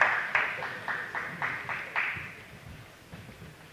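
Spectators clapping together in a steady rhythm, about four claps a second, fading out over the first two and a half seconds. After that only a faint hall murmur remains.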